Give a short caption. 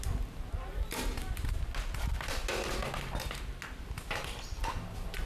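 Paintball markers firing in sharp pops.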